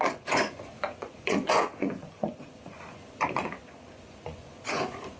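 Makeup containers being rummaged through and handled: irregular clicks, knocks and rubbing of small cases being picked up and set down, about half a dozen in all, the loudest about one and a half seconds in.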